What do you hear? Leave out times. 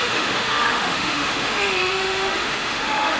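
Outdoor soundtrack of a projected performance video: scattered voices over a steady background noise.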